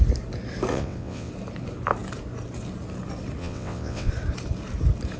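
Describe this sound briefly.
Wire whisk stirring thick brownie batter in a stainless steel bowl, a wet scraping and squishing with light clicks of the wires. A few dull thumps come now and then.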